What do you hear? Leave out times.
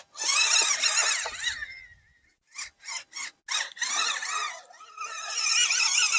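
The brushed electric motor and geared drivetrain of a Traxxas TRX-4M RC mud truck whine in stop-start bursts as the throttle is worked, the pitch rising and falling, with splashing as the truck churns through muddy water.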